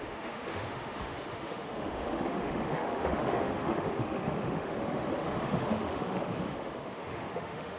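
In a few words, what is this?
ocean waves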